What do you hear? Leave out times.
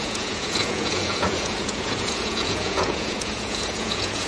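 Automatic bottle labelling machine running.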